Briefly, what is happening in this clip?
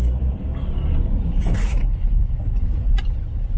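Vehicle cabin sound while driving on an unpaved dirt track: a steady deep engine and tyre rumble.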